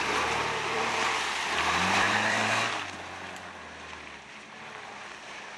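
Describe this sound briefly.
Toyota pickup truck's engine revving hard in repeated surges as the truck ploughs through deep mud, with its tyres spinning and mud spraying.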